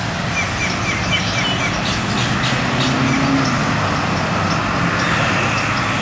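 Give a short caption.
Steady low rumble of distant road traffic.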